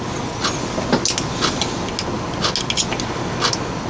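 Hard drive voice-coil magnets and their steel plates clicking and clinking as they are handled in the fingers: about ten light, scattered metallic clicks.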